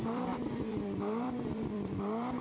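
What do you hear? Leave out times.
Mitsubishi Eclipse's engine revved hard.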